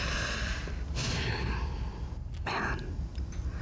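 A person's breathy sigh into a close handheld microphone about a second in, over a faint hush, followed by the single spoken word "Man" near the end.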